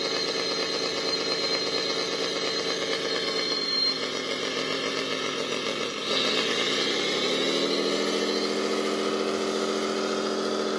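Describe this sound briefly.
Engine sound of a radio-controlled wheel loader, running steadily.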